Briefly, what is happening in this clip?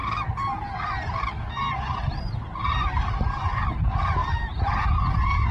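A flock of common cranes calling in flight: many overlapping trumpeting, bugling calls in a continuous chorus.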